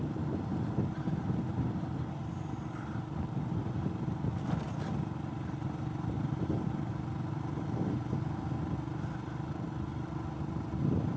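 Royal Enfield Himalayan's single-cylinder engine running steadily at a cruise on a gravel road, over the rumble of tyres on the loose surface. A short clatter about four and a half seconds in.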